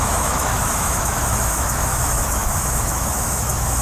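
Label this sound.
ambience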